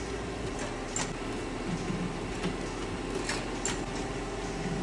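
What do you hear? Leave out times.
Ice lolly production machinery running with a steady hum.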